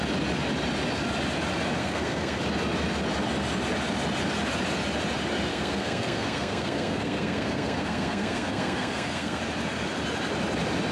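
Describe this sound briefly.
Freight locomotive's multi-chime air horn sounding a long blast, a brief break.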